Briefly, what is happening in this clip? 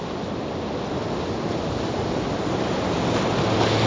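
Ocean surf washing and breaking over rocks, a steady rushing wash that fades in and keeps growing louder.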